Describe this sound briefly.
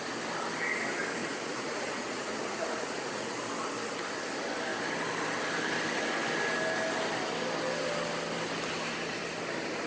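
New York City subway train of R68 cars running through the station.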